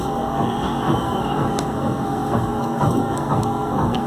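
Steady electrical hum, with a few faint clicks of knitting needles as stitches are knitted.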